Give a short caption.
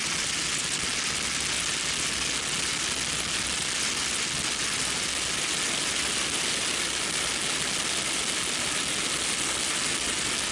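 BMW 1M at track speed, heard from outside the car by the front left wheel: a steady rush of wind on the microphone, with tyre and engine noise underneath.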